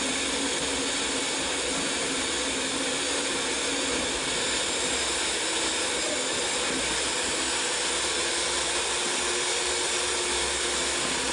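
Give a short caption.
Electric stand mixer running at a steady speed, a continuous whir as its twin beaters work through thick cake batter.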